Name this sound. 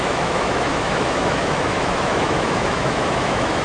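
stream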